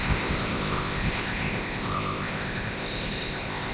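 Steady, even hiss of background noise with no distinct events standing out.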